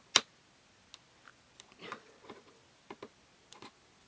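One sharp plastic click about a third of a second in, then several faint clicks and light handling noises as gloved hands press and move the plastic LCD display frame of a Fluke multimeter.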